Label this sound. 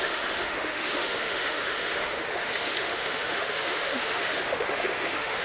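stream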